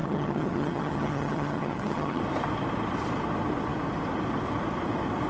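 Steady, unchanging drone of running machinery, a constant mechanical hum with no rise or fall.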